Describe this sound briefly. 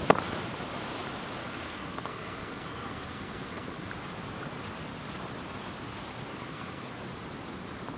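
Whitewater of a steep river rushing over falls and rapids, heard from a kayak running them.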